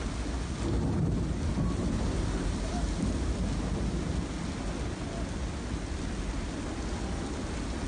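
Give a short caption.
Heavy rain pouring down on a street, with car tyres hissing through standing water on the road.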